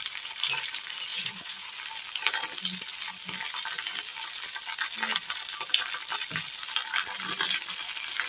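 Chopped carrots and green peas sizzling in hot oil in a wok, a steady hiss with scattered small crackles and ticks.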